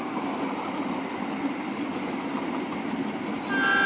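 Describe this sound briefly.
Diesel-hauled express passenger train of stainless-steel coaches rolling past at speed, its wheels running on the rails.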